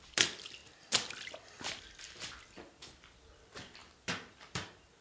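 Footsteps on hard, gritty ground and tiles: a steady series of about eight sharp steps, roughly one every two-thirds of a second, the first two the loudest.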